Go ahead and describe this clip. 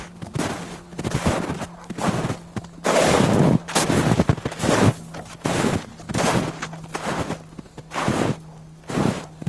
Sound effects > Human sounds and actions
footsteps snow 1
footsteps on snow recorded with zoom h6